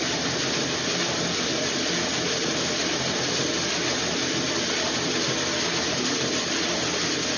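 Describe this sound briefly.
Steady mechanical noise of metalworking machinery running.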